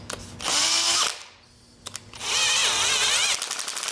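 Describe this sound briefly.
Bosch drill/driver running in short bursts as it drives the screws into a wood shaper's spindle bearing housing to snug them down.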